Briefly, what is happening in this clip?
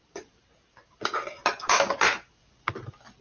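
Makeup items clicking and clattering as they are handled on a table.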